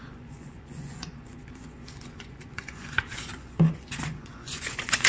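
Bubble wrap and packaging being handled by hand: crinkling and rustling in short bursts, busier and louder near the end, with one light knock a little before the four-second mark.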